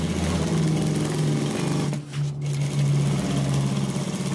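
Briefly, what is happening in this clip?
Typical industrial lockstitch sewing machine running.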